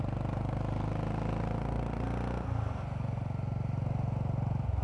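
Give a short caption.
Honda H'ness CB350 single-cylinder engine and exhaust on the move. The engine note pulls, eases off and steps up and down several times, with brief dips between.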